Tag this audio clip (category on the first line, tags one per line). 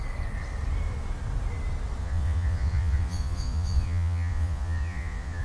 Soundscapes > Nature
field-recording
meadow
nature
raspberry-pi
soundscape